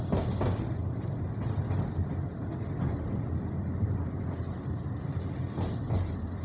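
Passenger train running at speed, heard from on board: a steady low rumble of wheels on rail, with a double clack of wheels over a rail joint about half a second in and another near the end.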